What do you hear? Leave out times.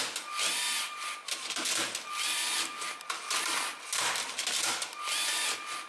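LEGO SPIKE Prime robot solving a Rubik's Cube: its motors whir in short, repeated runs as the arm tilts the cube and the turntable twists it, with frequent plastic clacks and knocks from the cube and the LEGO parts.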